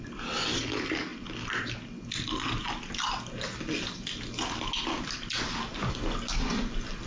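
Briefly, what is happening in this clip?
Close-up eating sounds of two people eating pork leg with dal and rice by hand: wet chewing, lip smacks and sucking with a steady run of small clicks. A few louder smacks stand out.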